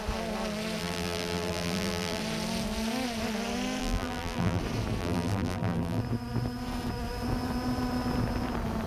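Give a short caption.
DJI Phantom 2 quadcopter's motors and propellers buzzing, heard up close from the camera slung under the drone. The pitch rises and falls over and over as the motors speed up and slow down in flight.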